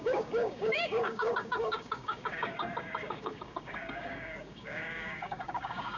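A man laughing in quick repeated bursts, with a shorter run of laughter about five seconds in.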